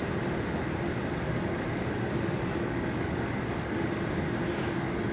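Steady low rumble of a distant engine with a faint constant hum and no change in pitch.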